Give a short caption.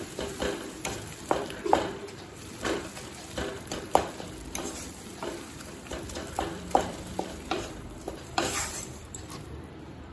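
A flat spatula mashing and stirring water-soaked, ghee-fried bread in a kadai, with irregular scrapes and taps against the pan.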